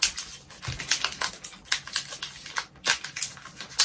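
Plastic chocolate-bar wrapper crinkling and crackling as it is handled, an irregular run of sharp little crackles.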